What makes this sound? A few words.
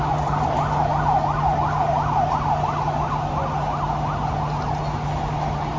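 siren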